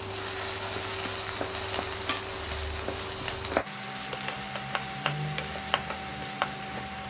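Chopped red onions sizzling in hot oil in a non-stick pan, then stirred with a wooden spatula, with scattered light clicks of the spatula against the pan. The sound changes abruptly about three and a half seconds in.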